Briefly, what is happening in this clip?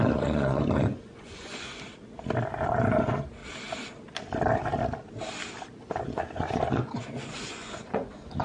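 Olde English Bulldog chewing and gnawing a white chew bone.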